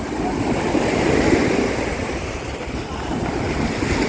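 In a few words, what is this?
sea waves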